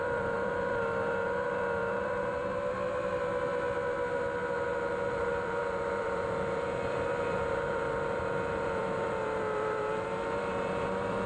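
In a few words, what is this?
drone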